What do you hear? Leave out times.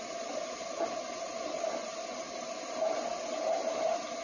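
A spoon stirring rice and milk in a large nonstick pot on the stove: wet swishing and scraping.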